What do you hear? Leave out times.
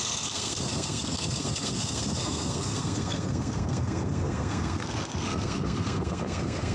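Preet combine harvester running while unloading, its spout pouring shelled maize into a trailer.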